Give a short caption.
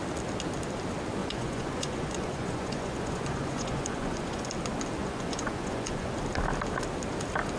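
Underwater ambience picked up by a camera in its housing.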